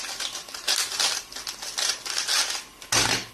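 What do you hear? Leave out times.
A 3x3 speed cube being turned fast by hand.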